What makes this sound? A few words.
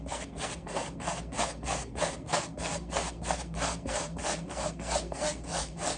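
shoe brush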